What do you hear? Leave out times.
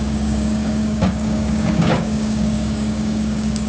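Tracked excavator's diesel engine running steadily as its steel bucket digs into broken concrete slab and rubble.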